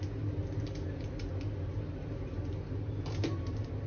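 A steady low hum, with a few faint light clicks about a second in and again a little past three seconds.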